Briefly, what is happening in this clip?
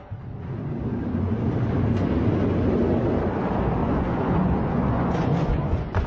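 Die-cast toy monster trucks rolling down an orange plastic Hot Wheels-style track.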